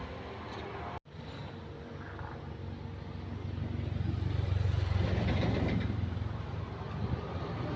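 Motor traffic going by: a steady low engine hum, with vehicles passing that swell up about halfway through and again near the end. The sound drops out for a moment just before a second in.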